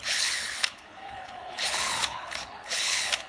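Cordless drill-driver turning a screw in a metal valve block, running in three short bursts with its motor whine rising and falling each time.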